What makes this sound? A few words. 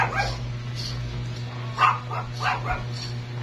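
puppy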